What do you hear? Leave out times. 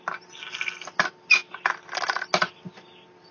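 Light clinks and taps of a pour-over coffee dripper being handled and set onto a stainless steel mug.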